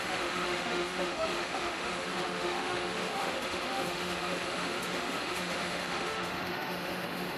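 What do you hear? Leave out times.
Commercial countertop blender running at high speed, blending Thai iced tea.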